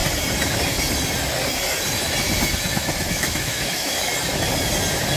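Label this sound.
freight train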